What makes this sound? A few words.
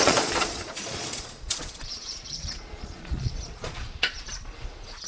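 tarp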